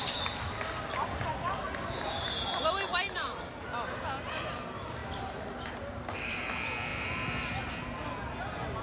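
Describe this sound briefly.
Basketball game on a hardwood gym court: the ball dribbling and bouncing, with short high sneaker squeaks now and then over the steady chatter and shouts of players and spectators.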